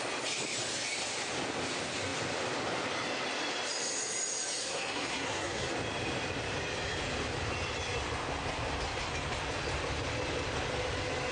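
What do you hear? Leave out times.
CSX double-stack intermodal freight train's container cars rolling past: a steady rumble and clatter of wheels on rail, with thin high squeals from the wheels on the curve.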